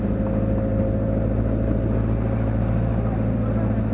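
A vehicle engine running at a steady speed, a continuous low hum that holds an even pitch.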